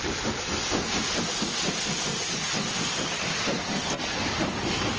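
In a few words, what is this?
steam locomotive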